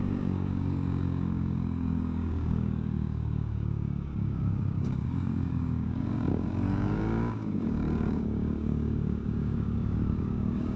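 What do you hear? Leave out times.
Honda Monkey's single-cylinder engine pulling away under throttle.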